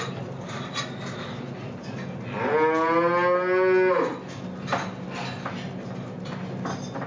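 A cow moos once, a call of under two seconds about two seconds in that rises slightly in pitch, over a steady low hum and scattered light knocks.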